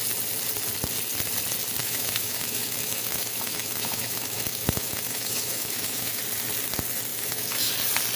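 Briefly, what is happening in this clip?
Chicken wings sizzling steadily as they fry in hot olive oil in a pan.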